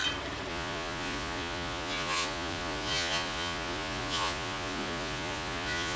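Fritters sizzling steadily in hot oil in a karahi, with a metal spatula scraping and clinking against the pan about four times.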